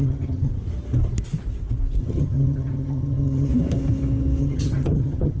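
Footsteps and knocks on the aluminium deck of a fishing boat over a steady low rumble, with sharp knocks about half a second in and again about four and a half seconds in.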